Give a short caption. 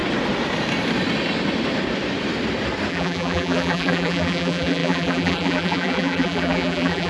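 Freight cars rolling past on steel rails: a steady, loud rumble of wheels on track, with a faint high wheel squeal coming and going.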